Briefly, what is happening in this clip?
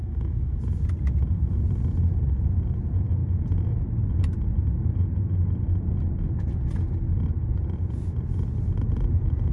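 Car driving along a road, a steady low rumble of tyres and engine, with a few short knocks.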